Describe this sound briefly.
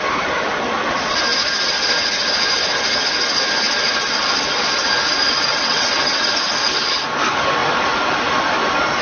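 Metal lathe turning a steel workpiece under coolant: a steady cutting noise.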